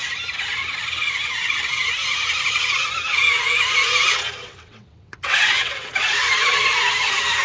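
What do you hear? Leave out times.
Ruko amphibious remote-control truck's electric drive motors and gears whining as it drives through snow, the pitch wavering with speed. The whine cuts out briefly several times and starts again.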